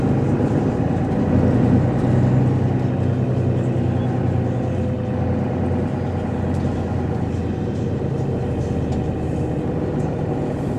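Bus engine and drivetrain running steadily, heard from inside the passenger saloon, swelling slightly about one to two seconds in.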